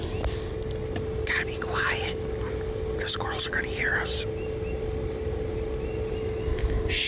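A small utility vehicle's motor running with a steady hum. A few brief voice-like sounds come over it in the middle, and a short hiss comes near the end.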